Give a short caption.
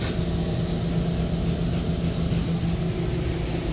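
Touchless in-bay car wash machine (PDQ Tandem ProTouch) starting up with a steady motor hum.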